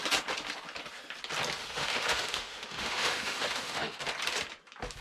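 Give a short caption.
Paper mailer envelope being opened and rummaged through: irregular paper crinkling and rustling as a plastic-bagged item is pulled out.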